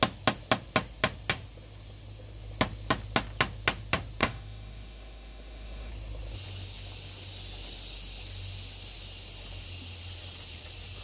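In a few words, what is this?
tool strikes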